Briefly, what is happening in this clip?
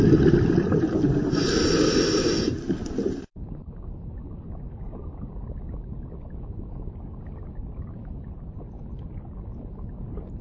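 Underwater ambience picked up by an underwater camera.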